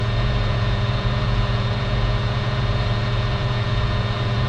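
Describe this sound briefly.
Steady low hum and hiss of background room tone picked up by the microphone, unchanging throughout.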